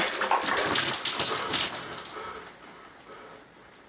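Water poured from an upturned bottle over a person's head, splashing onto his hat and jacket. The splashing is loudest in the first two seconds and dies away by about three seconds in.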